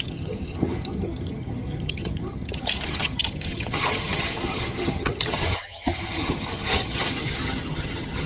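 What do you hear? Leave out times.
Snack wrapper being torn open and crinkled by hand and teeth.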